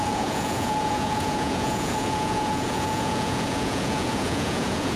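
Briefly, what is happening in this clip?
Electric passenger train moving along the platform: a steady, loud rumble of wheels on rails with a squeal held on one note.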